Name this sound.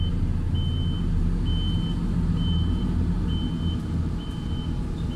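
reversing alarm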